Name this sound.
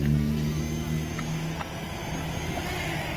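motor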